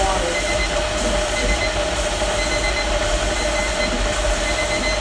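Electric kettle heating toward the boil: a steady rushing hiss with a constant hum under it, and faint short high pips recurring about once a second.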